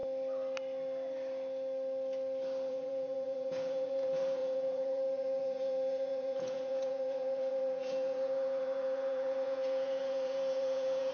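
A steady, unbroken high tone, with a few faint clicks and knocks around it.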